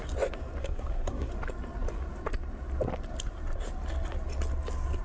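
Person chewing soft chilled bread with chocolate filling, with small wet mouth clicks scattered through, over a steady low hum.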